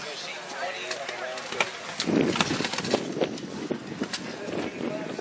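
A horse's hoofbeats cantering on sand arena footing, a string of irregular dull thuds, with faint voices in the background. A louder rush of noise comes in about halfway through.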